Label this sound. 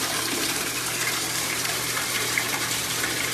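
running water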